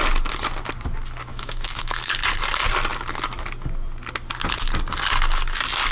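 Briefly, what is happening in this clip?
Foil wrappers of Panini Certified basketball card packs being torn open and crumpled by hand.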